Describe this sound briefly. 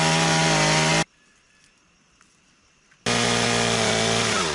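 Stihl two-stroke chainsaw running and cutting wood, revving up and falling back toward idle several times, its pitch gliding down as the throttle is released. The sound cuts off abruptly in places.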